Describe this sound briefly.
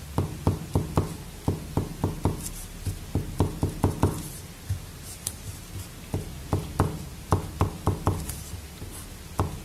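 Coloured pencil tapping small dots onto paper.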